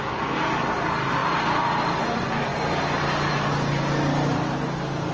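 A motor vehicle's engine hum with road noise, swelling about one and a half seconds in and easing off near the end.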